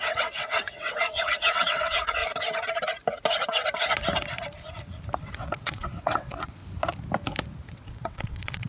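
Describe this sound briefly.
A carved wooden spoon stirring chicken pieces in sauce in a metal cook pot.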